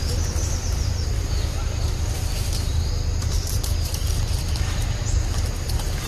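Outdoor forest ambience: a steady low rumble, with scattered light clicks and a few faint high chirps.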